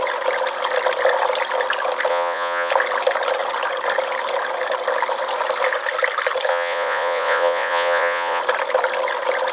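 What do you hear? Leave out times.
Water from a tiered polyresin jug-and-pot garden fountain falling in a thin stream from a tipped jug into the pot below: a steady trickle and splash.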